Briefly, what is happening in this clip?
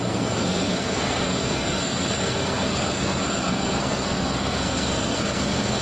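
Indian Railways WDG4 diesel locomotive's 16-cylinder two-stroke engine running steadily as it hauls a freight train past and beneath, with a steady high whine over the engine sound.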